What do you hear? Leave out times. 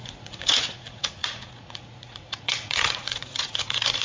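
Plastic screen bezel of an HP 17z laptop being pried loose with a plastic pry tool.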